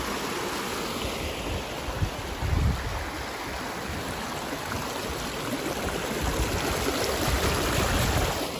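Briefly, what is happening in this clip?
Shallow creek water running over rocks in a small riffle, a steady rushing that starts and stops abruptly.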